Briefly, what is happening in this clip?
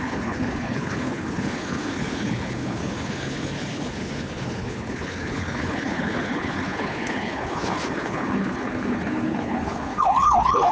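Road traffic passing through a city intersection.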